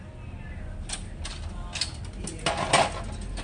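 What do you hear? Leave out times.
Plastic covers and parts of an HP LaserJet M26a printer being handled and fitted.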